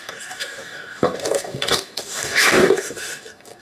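A plastic-and-metal guillotine paper trimmer being set down and shifted on a cutting mat. A sharp knock comes about a second in, then clatter, and the loudest sound is a short scrape near the end as it slides into place.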